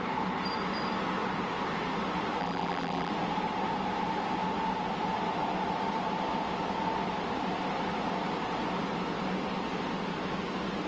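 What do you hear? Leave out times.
Siemens P2000 light rail car running at speed, heard from inside.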